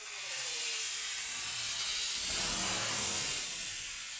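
Hobby rocket motor, a D16, burning as the model rocket climbs: a loud rushing hiss that builds over the first second, holds, and eases off near the end.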